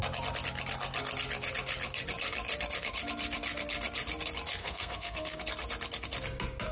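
Whole nutmeg grated on a fine hand-held metal grater: quick, even rasping strokes, about five a second, followed by a few sharp clicks near the end.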